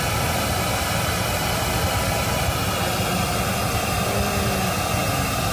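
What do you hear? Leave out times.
Steady hiss of a test-noise signal from the Smaart measurement generator, played through a pair of studio monitors to measure their phase alignment.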